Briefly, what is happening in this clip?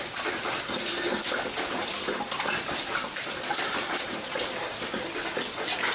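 A Weimaraner licking yogurt out of a plastic tub: a continuous run of quick, irregular wet lapping and smacking sounds as her tongue works inside the tub.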